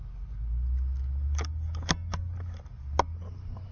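A few short, sharp metallic clicks from an Evanix Rainstorm SL .22 air rifle being handled and its action worked just after a shot, over a low handling rumble.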